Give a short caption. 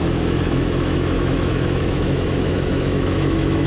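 Honda ATC 200M three-wheeler's single-cylinder four-stroke engine running under way, its pitch climbing slowly and dropping back several times as the throttle and speed change.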